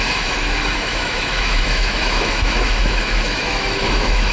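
Rushing whitewater of a shallow creek rapid, heard from a kayak running through it, over a steady low rumble. A single dull thump about two and a half seconds in.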